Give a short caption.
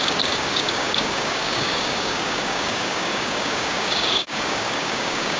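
Steady hiss of a camera's microphone noise floor.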